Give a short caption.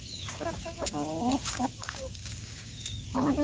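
Hens clucking as they peck at broken cookie pieces: a few short calls.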